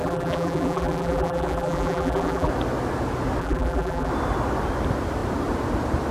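Steady low engine rumble in the background, with a few faint, short, high chip notes from a northern cardinal.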